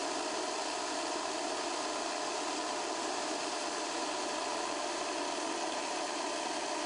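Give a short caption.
GR-5 DIY twin-spool turboshaft engine, built around a T3-T4 Rotomaster hybrid turbocharger, running loud with a steady rush and a high turbine whine.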